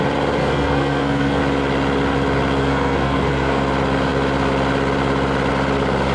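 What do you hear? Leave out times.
GAZ-66 truck's V8 petrol engine running at steady revs as the truck crawls through deep snow.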